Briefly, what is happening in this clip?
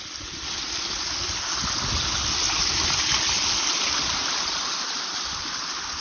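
Waterfall rushing.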